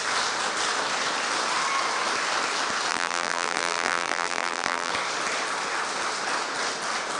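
Audience applauding: many people clapping, starting suddenly and holding steady throughout.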